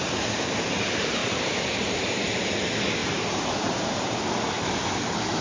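Muddy floodwater from heavy rain cascading over a stone retaining wall and splashing into a flooded pool below: a steady rush of water.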